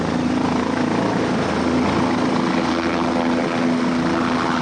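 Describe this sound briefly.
Turbine helicopter lifting off and flying away, its rotor and engine running steadily. The steady low hum gives way to a broader rush late on as it climbs away.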